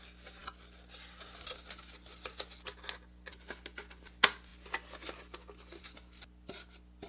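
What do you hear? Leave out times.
Thin plastic bags crinkling and tearing as plastic model-kit runners are unbagged and handled.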